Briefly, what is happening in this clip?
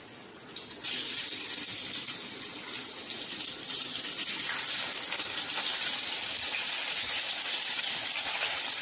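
Hot ghee sizzling in a brass pan as cooked, mashed millet and lentil is spooned into it.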